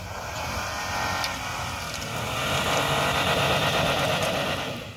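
Toyota FJ Cruiser's 4.0-litre V6 working hard as the truck climbs a snowy bank, with its tyres spinning and churning the snow. The rush of engine and tyres swells from about two seconds in and cuts off abruptly at the end.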